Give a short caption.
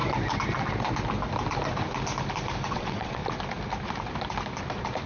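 Hoofbeats of gaited horses walking past on a dirt road.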